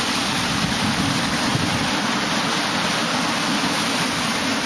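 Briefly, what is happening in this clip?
Ocean surf breaking and washing in over rocks and sand, a steady rushing of foaming water with no distinct pauses between waves.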